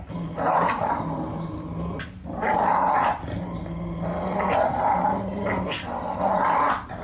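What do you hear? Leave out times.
American bully dogs growling in play as they pull against each other in a tug of war over a chew stick; the growling runs on continuously, swelling and easing in irregular surges.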